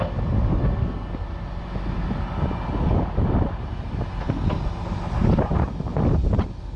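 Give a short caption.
Heavy truck engine rumbling steadily.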